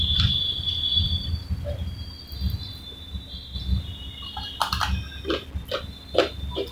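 Mouth sounds of eating french fries: chewing with sharp clicks and short crackles, most of them in the second half. A high thin steady tone sounds twice in the first half.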